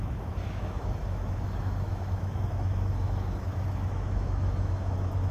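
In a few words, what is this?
diesel locomotive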